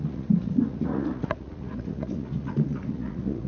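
A dog playing close by: irregular short low grunting and huffing noises with scuffles, a couple of breathy snorts and a sharp click about a second in.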